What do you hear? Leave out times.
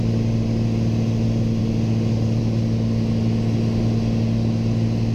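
Single-engine Piper light aircraft's piston engine and propeller running steadily in flight, heard from inside the cockpit as a loud, even drone.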